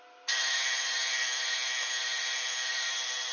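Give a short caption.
Cordless impact wrench running on a puller's forcing screw to draw the flywheel off a John Deere Type E hit-and-miss engine's crankshaft.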